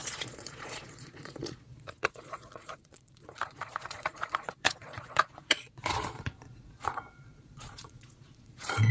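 Water poured from a cup onto flour in a ceramic bowl, then minced mushrooms and chopped vegetables dropped into the bowl with a run of small scattered taps and crunches. About eight and a half seconds in, a short loud hum lasts under a second.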